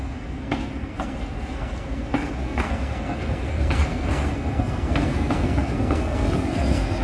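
Articulated tram rolling past on its rails: a steady low rumble that grows louder about halfway through as it comes close, with scattered sharp clicks of the wheels over rail joints.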